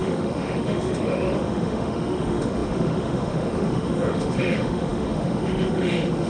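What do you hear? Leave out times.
Steady road and engine noise inside a moving car, heard from the cabin, with faint voice-like sounds now and then.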